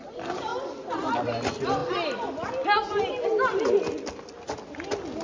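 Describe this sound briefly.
Indistinct chatter of several people's overlapping voices, with a few light knocks mixed in.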